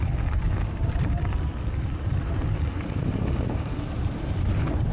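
Wind rushing over the microphone and tyres rolling on a gravel track while riding a homemade 72 V electric downhill bike; a steady, fairly loud noise with no clear motor tone.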